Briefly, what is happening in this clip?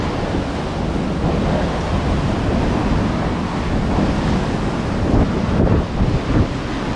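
Wind buffeting the microphone over the steady wash of ocean surf breaking on a sandstone rock shore.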